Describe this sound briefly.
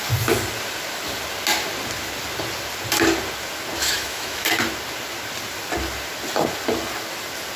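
Metal spoon clinking and scraping against a metal cooking pot while stirring chicken pieces into masala powder.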